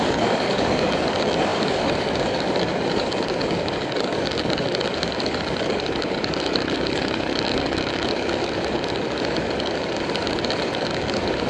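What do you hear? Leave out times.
Motorcycle engine running at road speed under a steady rush of wind and road noise.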